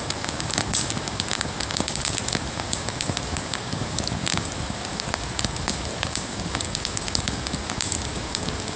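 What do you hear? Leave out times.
Split-log wood fire burning in a small folding fire pit: constant irregular crackling and sharp pops.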